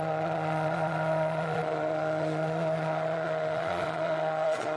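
Hand-held immersion blender running steadily at one speed, its motor holding a fixed pitch as it blends pumpkin cake batter.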